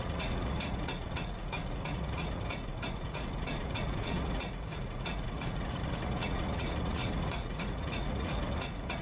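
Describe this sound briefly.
Farmall Super H tractor's four-cylinder gasoline engine idling steadily, heard at the exhaust stack.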